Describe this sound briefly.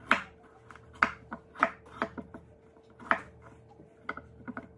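Chef's knife chopping russet potatoes into cubes on a wooden cutting board.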